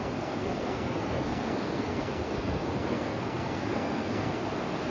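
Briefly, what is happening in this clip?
Floodwater of a river in spate rushing past in turbulent, foaming rapids: a loud, steady rush of water.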